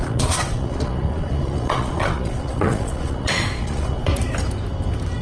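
A white plastic spoon and a small pink plastic bowl knocking against a ceramic mixing bowl while thick batter is stirred, giving about six irregular clinks.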